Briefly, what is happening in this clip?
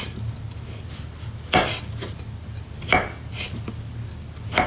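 Kitchen knife cutting into carrot slices on a wooden cutting board.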